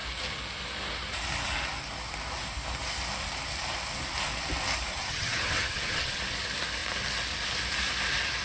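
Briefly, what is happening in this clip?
Aged kimchi sizzling in perilla oil as it is stir-fried over high heat in an enamelled cast-iron pan: a steady frying hiss.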